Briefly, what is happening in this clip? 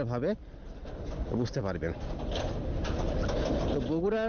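Motorcycle engine running steadily at low speed under the rider.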